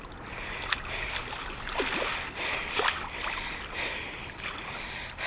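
Shallow water splashing and lapping at the river's edge as a lemon shark is let go in the shallows, with a few short, sharper splashes.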